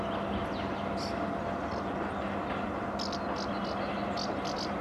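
DR1A diesel multiple unit running steadily as it draws away, a continuous diesel drone with a steady hum. Short high chirps come through over it, several in the second half.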